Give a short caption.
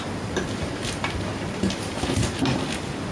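Small screwdriver prying at the rim of a bent-in aircraft instrument case: scattered light clicks and scrapes of tool on case.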